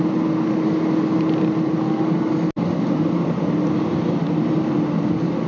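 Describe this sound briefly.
Steady jet engine hum heard inside the cabin of a taxiing Airbus A319-114, with a constant low drone.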